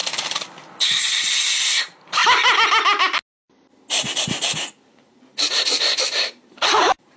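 A man's laughter and short vocal noises in several bursts. Before them come a rapid run of clicks and then a hiss lasting about a second.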